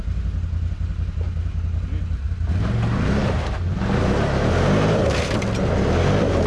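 Can-Am Outlander ATV engine idling, then revving hard from about two and a half seconds in as it hauls a car over onto its side with a tow strap, with a few sharp cracks near the end.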